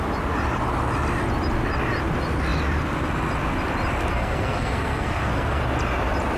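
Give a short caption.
Distant Boeing 737-500's CFM56 jet engines running at low power as the airliner taxis and lines up on the runway: a steady low rumble. A faint high rhythmic chirping comes and goes over it.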